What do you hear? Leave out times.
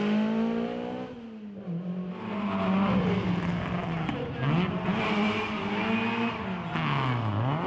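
Historic rally car engines revving hard through corners, the pitch climbing and dropping again and again with gear changes and throttle lifts, with tyres squealing as the cars slide.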